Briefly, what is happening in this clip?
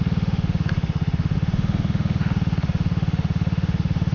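Motorcycle engine running steadily under way, with a fast, even firing pulse.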